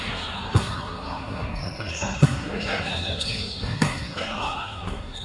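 Volleyball being struck during a rally: four sharp slaps of the ball, the loudest a little past the middle, ringing in a large hall. Short high squeaks of sneakers on the hardwood court come in between.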